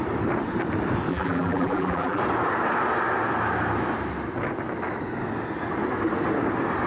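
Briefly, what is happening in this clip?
Electric freight train, a BB 27000 locomotive hauling autoroute-ferroviaire wagons loaded with lorry trailers, passing at speed.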